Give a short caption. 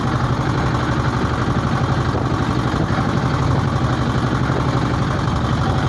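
Small fishing boat's engine running steadily at one speed while the boat is under way.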